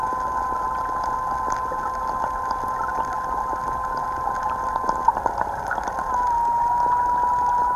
Inkūnai, Lithuania, singing spring
Cold clear water spring. When you put a hydrophone in it, you hear strange singing sound
11 August, ~13:00